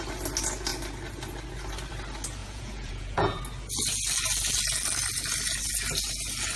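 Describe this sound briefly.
Water poured from a plastic measuring jug onto coarsely ground coffee in a stainless steel pot.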